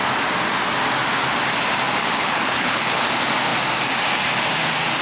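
Airbus A320 jet engines at takeoff thrust heard from a distance as a steady rushing noise, growing slightly louder as the airliner lifts off and climbs.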